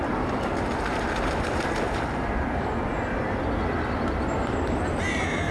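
Town street ambience: a steady low rumble of traffic and background noise, with a run of light ticks in the first two seconds and a brief falling cry about five seconds in.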